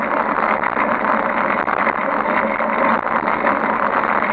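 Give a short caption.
Steady wind and road noise from a fixed-gear bicycle riding on pavement, picked up by a camera mounted on the bike, with a faint steady hum under it.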